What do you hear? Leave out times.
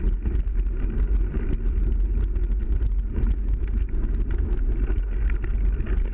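Mountain bike ridden on a dirt trail.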